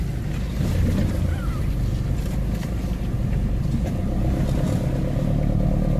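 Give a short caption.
Off-road 4x4's engine running, heard from inside the cab while driving a rutted dirt track.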